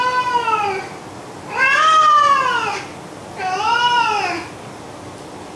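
Domestic cat meowing three times, each call about a second long and rising then falling in pitch; the middle meow is the loudest.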